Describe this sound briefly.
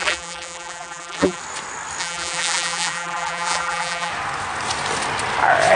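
Footsteps and rustling through dry grass and weeds.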